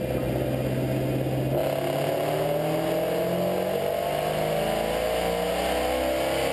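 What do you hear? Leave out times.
Supercharged 4.6-litre V8 of a 2005 Roush Mustang with a Whipple twin-screw supercharger, making a loud chassis-dyno pull.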